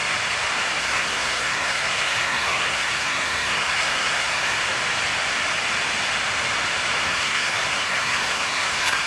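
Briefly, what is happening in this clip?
Waterfall: a steady, unbroken rush of falling water.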